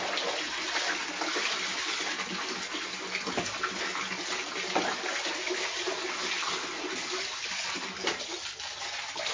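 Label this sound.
water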